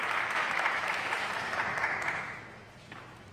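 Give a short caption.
Audience applauding in a hall as a competitor is announced and walks on stage.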